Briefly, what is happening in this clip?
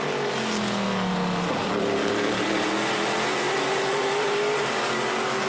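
Onboard sound of a Porsche 911 RSR's flat-six race engine at high revs, dropping in pitch with a downshift.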